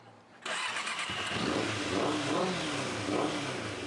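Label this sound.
motorcycle engine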